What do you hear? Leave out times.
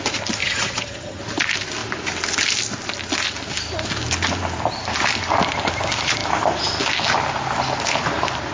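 Footsteps of several people climbing outdoor steps.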